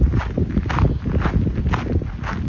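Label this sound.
footsteps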